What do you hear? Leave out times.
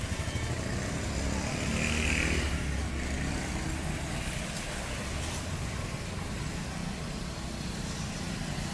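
Busy street traffic, with motorcycle and car engines running as they pass and several short vehicle horn toots.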